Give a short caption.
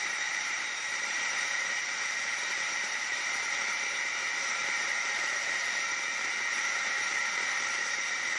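Electric angle grinder cutting into the steel wall of an LPG gas cylinder: a steady whine of the spinning disc over a gritty grinding hiss.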